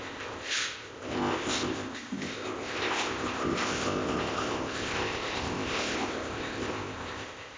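Metal tool chest on a rolling cabinet pushed across a hard floor: a steady rolling rumble with clatter. It dies away about seven and a half seconds in, followed by a short, lighter scrape.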